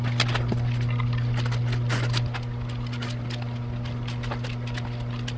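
Light clicks and taps of steel-backed main bearing shells being handled and pressed into the saddles of an aluminium EJ25 engine block, over a steady low electrical hum that drops slightly about two and a half seconds in.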